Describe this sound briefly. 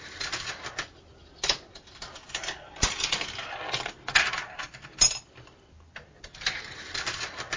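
Steel marbles rolling and clattering through a plastic marble run in repeated runs of rattling clicks.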